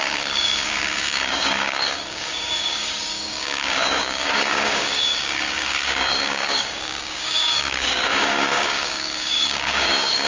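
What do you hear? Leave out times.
Electric radio-controlled helicopter (Rave ENV with 710 mm flybarless main blades) in flight.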